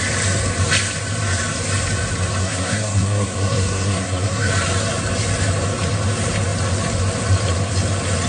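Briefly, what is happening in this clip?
Food sizzling as it fries in a pan, over a steady low hum.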